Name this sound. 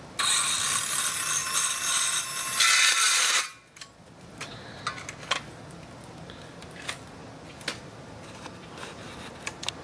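circular saw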